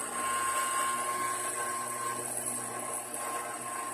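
400 W brushless CNC spindle running an end mill through aluminium plate: a steady high-pitched whine with a second steady tone lower down, over the even noise of the cutter cutting the metal.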